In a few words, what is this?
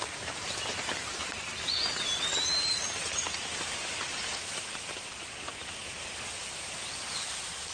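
rain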